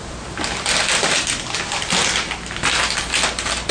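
Plastic accessory bags holding SATA cables and an SLI bridge crinkling as they are handled and set down, with irregular rustles and small clicks.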